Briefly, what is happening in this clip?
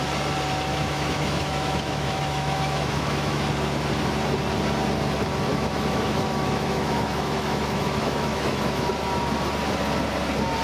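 Feucht OB Future II fallen-fruit harvester running steadily, its engine humming under the noise of its rotating pickup brushes and rollers sweeping apples off the grass.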